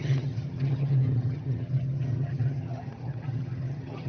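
A steady low hum of a running motor or engine, with a fainter higher tone above it, under the chatter of people around.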